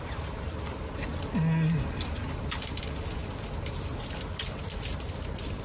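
Seafood boil shells picked apart by hand in a bowl: scattered small clicks and crackles. A short hummed "mmm" comes about one and a half seconds in, over a steady low hum.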